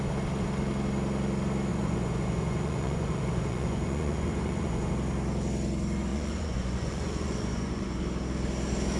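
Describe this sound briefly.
1957 Chevrolet engine idling steadily on fresh oil after its first oil change in some 40 years.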